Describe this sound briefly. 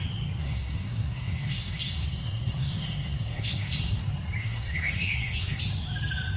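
Wild birds chirping and calling in short, scattered phrases.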